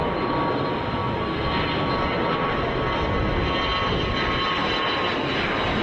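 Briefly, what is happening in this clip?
Bombardier Challenger 300 business jet climbing out after takeoff and passing overhead: a steady jet roar with a high engine whine that slides down in pitch as it goes by.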